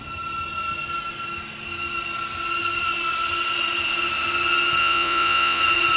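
HoverAir selfie drone's propellers whining at a steady high pitch, growing steadily louder.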